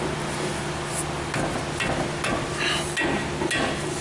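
Brake caliper on a 1996 Jeep Grand Cherokee's front wheel being knocked and forced into place over a new drilled rotor: about five sharp knocks roughly half a second apart starting about one and a half seconds in, the caliper refusing to seat easily.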